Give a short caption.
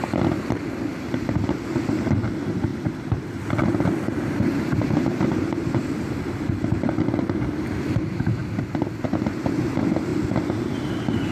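Fireworks display: a rapid, continuous series of aerial shell bursts and crackling, over a steady low rumble.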